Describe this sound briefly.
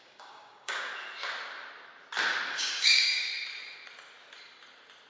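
Table tennis ball being hit back and forth with paddles and bouncing on the table, a run of sharp clicks, each with a short ringing tail. The hits come in quick rallies with lulls between points.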